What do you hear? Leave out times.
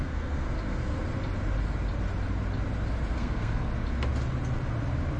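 City bus under way: a steady low engine drone whose pitch shifts now and then with speed, with scattered small clicks and rattles.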